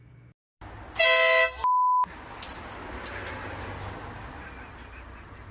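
A handheld air horn gives one short, loud blast about a second in. A brief flat beep tone follows right after it, and then steady outdoor background noise.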